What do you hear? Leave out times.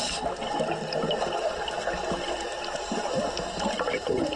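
Scuba diver breathing underwater through a regulator.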